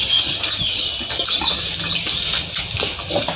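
Close-up eating sounds, chewing and a few sharp lip smacks and clicks, mostly in the second half. Small birds chirp faintly in the background.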